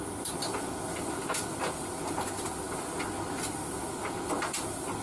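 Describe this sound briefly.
Hoover VTV581NC vented tumble dryer starting an extra dry cycle.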